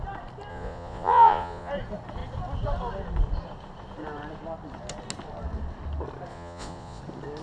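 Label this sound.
airsoft gun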